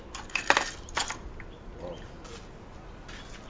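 Light metallic clicks and clinks of hand tools and loose engine parts during a motorcycle engine teardown, with a quick cluster of sharp clicks about half a second in.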